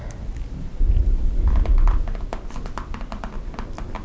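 Close-miked ASMR brushing: something soft rubs against the microphone, giving a low rumble about a second in. From about halfway, an uneven run of light, quick clicks and taps follows.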